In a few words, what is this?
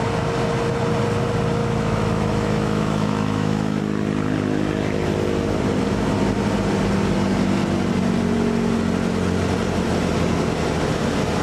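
truck engine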